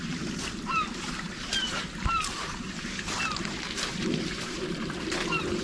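Birds calling repeatedly: short, clipped notes, several birds at once, over a steady low noise. One sharp knock about two seconds in.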